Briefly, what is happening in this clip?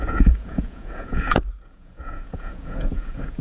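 Action-camera sound of a player on the move: irregular thumps, knocks and rustling from footsteps and handled gear, with wind buffeting the microphone.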